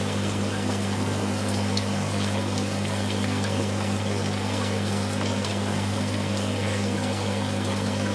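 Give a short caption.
Reef aquarium's water circulation: a steady trickling, pouring rush of water with a constant low hum underneath.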